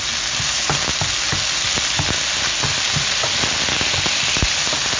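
Diced lamb sizzling as it browns in a hot non-stick frying pan, a steady hiss, while a wooden spatula turns the pieces. Scattered taps and pops run through it, with one sharper knock of the spatula on the pan about four and a half seconds in.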